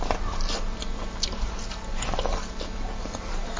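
A person chewing a mouthful of boiled corn on the cob coated in crushed chips, faint, with a few soft crunches.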